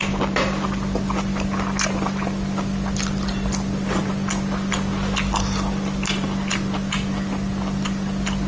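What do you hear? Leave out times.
Close-up chewing and crunching of crispy fried chicken, with many short sharp crunches and mouth clicks, over a steady low hum.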